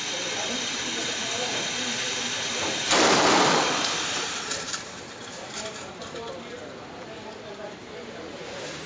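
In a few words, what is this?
pistol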